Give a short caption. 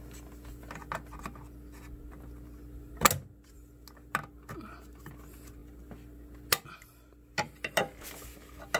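Irregular clicks, taps and light scrapes as plastic wiring-harness clips are pried and pulled loose in a car's engine bay.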